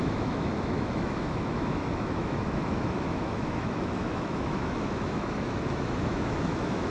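Steady rushing of ocean surf breaking on a sandy beach, mixed with wind buffeting the microphone.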